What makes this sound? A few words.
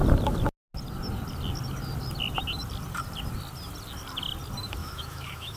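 bird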